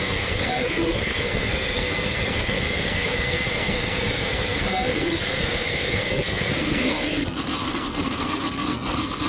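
Loud, dense, unbroken wall of noise with a few steady held tones under it. About three-quarters of the way through, the highest frequencies cut out suddenly and the sound thins slightly.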